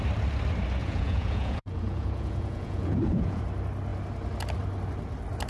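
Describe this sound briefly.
Sonalika DI 734 tractor's diesel engine running steadily while pulling a trailer.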